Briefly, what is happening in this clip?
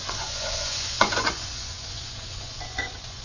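Chicken, eggplant, tomatoes and green chili peppers sizzling in oil in a frying pan, the sizzle fading gradually.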